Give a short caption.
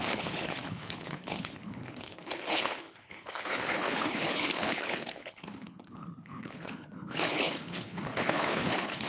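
Clear plastic bags crinkling and rustling as they are handled, in irregular stretches broken by short pauses.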